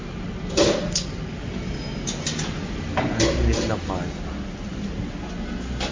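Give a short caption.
A man's voice in a few short, indistinct bursts, over a low steady hum.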